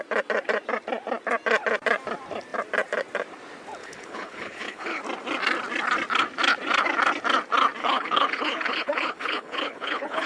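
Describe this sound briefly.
Northern gannets calling: harsh, rapidly repeated calls, several birds at once.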